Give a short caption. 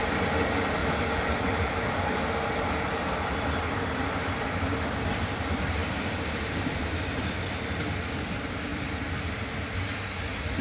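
Electric-hauled passenger train of double-deck coaches passing at a station: a steady rumble of wheels on track with a constant hum.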